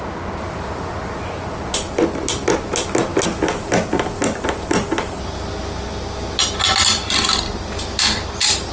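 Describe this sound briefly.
A run of short clicks and knocks.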